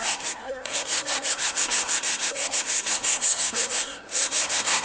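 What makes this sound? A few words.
sander, rasp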